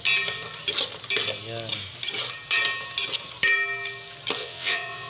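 A metal spoon scraping and knocking against an aluminium pot as sliced garlic and onion are stirred and sautéed, with a steady sizzle underneath. The pot rings briefly after the harder knocks.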